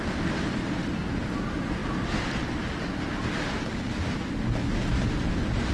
workum, het zool: marina, berth h - the city, the country & me: marina, aboard a sailing yacht
rain hits the tarp
the city, the country & me: july 18, 2009
Workum, The Netherlands, 18 July 2009, 13:18